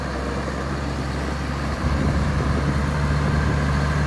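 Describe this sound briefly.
Case IH 7210 Magnum tractor's six-cylinder diesel engine running steadily.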